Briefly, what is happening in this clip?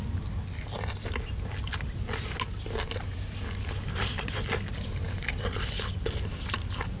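Close-up chewing of raw vegetables and beef larb, with frequent short crisp crunches and wet mouth clicks over a steady low hum.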